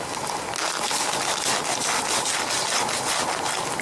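A knife and plastic-gloved fingers working a fermented Baltic herring (surströmming) on a wooden board: faint, irregular crackling and scraping with many small clicks.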